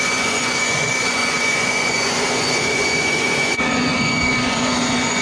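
A handheld air blower runs steadily with a constant whine, blowing air into an engine's valley to clear out dirt. There is a momentary dip about four seconds in.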